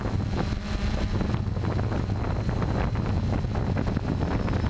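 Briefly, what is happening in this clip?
DJI F550 hexacopter's six electric motors and propellers running steadily while it hovers and slowly descends, heard up close from the camera on its frame.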